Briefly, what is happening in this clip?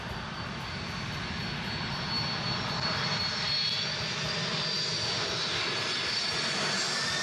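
Boeing 747's four turbofan engines as the jet passes low overhead on landing approach, gear and flaps down. The jet noise grows louder with a high whine from the fans.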